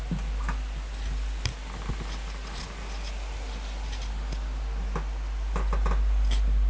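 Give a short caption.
Scattered light clicks and knocks of footsteps on old wooden floorboards over a low steady rumble.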